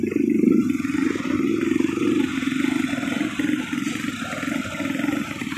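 Small motorcycle engine running steadily close by, its fast firing pulses giving a low, even buzz with slight rises and dips in level.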